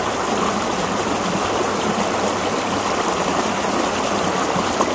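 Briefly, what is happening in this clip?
Water from a lake's outlet pipe pouring and splashing down over rock: a steady, unbroken rush of falling water.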